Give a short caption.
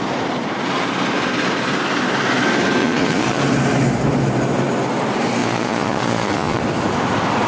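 Boeing 737 MAX airliner's CFM LEAP-1B turbofans running at low taxi power as it lines up on the runway: a steady jet rumble and hiss, with wind noise on the microphone.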